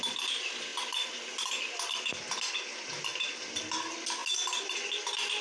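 A metal fork clinking and scraping against a ceramic mug and an aluminium cooking pot as yogurt is scraped out into the curry, in a quick irregular run of clicks.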